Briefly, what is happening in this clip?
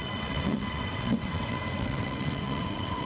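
CP Class 3400 electric multiple unit running past along the platform.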